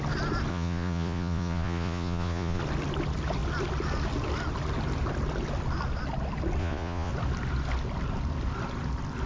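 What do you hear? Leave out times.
Water sloshing around a pedal-driven fishing kayak as it moves, with wind on the microphone and a steady low hum underneath.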